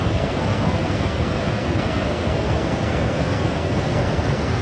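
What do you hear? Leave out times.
Steady rush of water pouring over small waterfalls and a weir into a fast river, a constant even roar.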